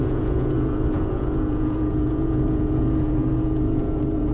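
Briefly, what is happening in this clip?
Single outboard motor on a small speedboat running fast across choppy water, a steady engine note over the rush of water and spray.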